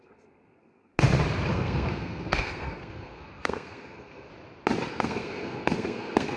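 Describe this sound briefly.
Aerial fireworks display.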